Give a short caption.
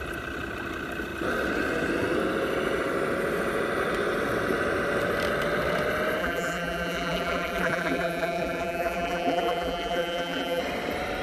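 Electric motor and gear whine of radio-controlled scale crawler trucks climbing a grassy slope.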